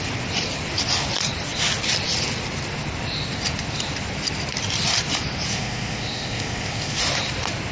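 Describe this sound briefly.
Hands picking egg-stage Amanita mushrooms from dry leaf litter: faint rustling of dry leaves and soil with a few short sharp snaps and clicks.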